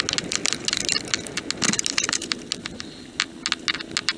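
Mountain bike rattling over a rough gravel track at speed: dense, irregular sharp clicks and knocks from stones, chain and frame over a low rumble of tyres and wind.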